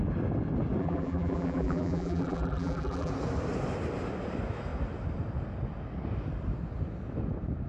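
Jet airliner passing low overhead on landing approach: steady engine noise that swells to its loudest about two and a half to three and a half seconds in, then slowly fades as the plane descends toward the runway.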